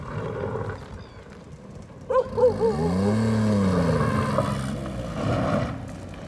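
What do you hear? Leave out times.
Maruti 800's small three-cylinder petrol engine revving up and dropping back several times as the car is driven off-road. A dog barks a few times.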